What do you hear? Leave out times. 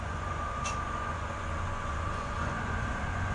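Mooring boat's engines running steadily under way, heard inside the wheelhouse.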